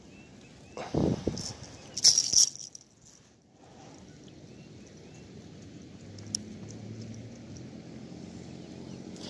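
A snagged blue tilapia is landed by hand: two short bursts of splashing and handling noise, the second brighter and hissier, then a faint steady low hum in the second half.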